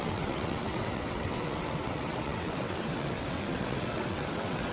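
Fast mountain stream rushing over rocks and small cascades, a steady, even rush of water.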